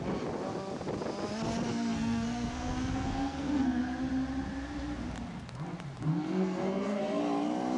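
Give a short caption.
Ford Sierra RS500 Cosworth rally car's turbocharged four-cylinder Cosworth engine at full throttle through corners, revving high for long stretches with a few short lifts and gear changes.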